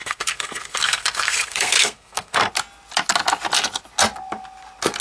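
Plastic clicks and clatter of a cassette being taken from its case and loaded into a Magnavox D 6600 portable cassette recorder, ending with sharper snaps of the cassette door and keys about four and four and a half seconds in.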